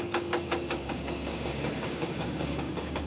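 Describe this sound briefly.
Hydraulic rock breaker on a Hyundai excavator hammering rock in rapid, even blows over the excavator's steady engine hum.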